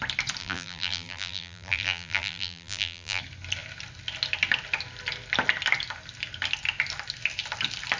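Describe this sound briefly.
Pork sausages frying in hot oil in a nonstick pan, sizzling with a dense run of irregular crackles and pops.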